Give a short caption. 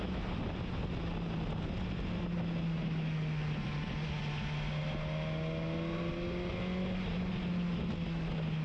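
Motorcycle engine running steadily at road speed, its pitch drifting gently up and down, over a constant rush of wind and road noise.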